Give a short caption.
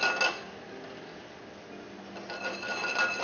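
Metal cookware being handled on a stove: two stretches of scraping and rattling with a light metallic ring.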